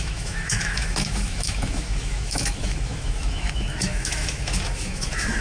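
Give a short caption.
Scattered light clicks, taps and clinks as a plastic water pipe is handled and pressed against a block wall.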